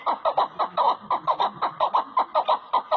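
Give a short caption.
Chukar partridge calling.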